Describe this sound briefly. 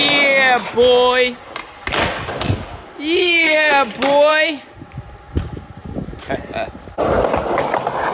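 Skateboard wheels rolling over concrete, broken by sharp clacks and impacts from the board hitting and landing.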